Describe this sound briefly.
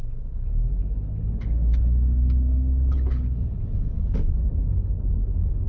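Cabin noise of a Honda car being driven: a steady low road-and-engine rumble.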